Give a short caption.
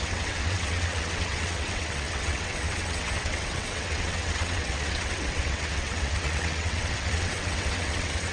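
Steady rain falling, with a steady low rumble underneath.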